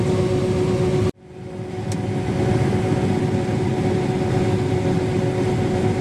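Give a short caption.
Combine harvester running steadily while unloading corn through its auger, a continuous mechanical drone with a constant whine.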